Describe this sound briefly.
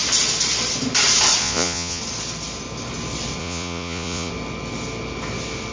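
A broom sweeping a hard floor.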